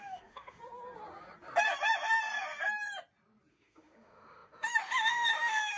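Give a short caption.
Gamefowl roosters crowing one after another.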